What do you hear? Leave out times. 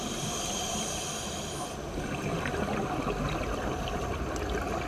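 Underwater scuba ambience heard through a GoPro's waterproof housing.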